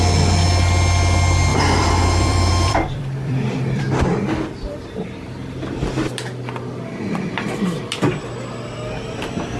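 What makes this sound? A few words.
patient lift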